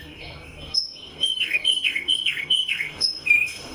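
A caged tumba yegua songbird singing: a short rising call, then a run of about five sweeping notes that drop in pitch, roughly two a second, mixed with sharp high chirps, ending a little before the finish.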